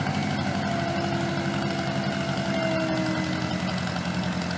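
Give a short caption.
Case 530 Construction King backhoe engine running steadily while the backhoe digs, its pitch dipping and rising again a few times as the boom and bucket are worked.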